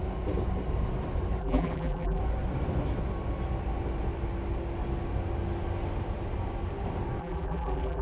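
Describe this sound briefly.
Interior running sound of a Tobu 10030-series electric train, recorded in a field-chopper-controlled motor car: a steady rumble of wheels on rail with the hum of the traction motors and gears.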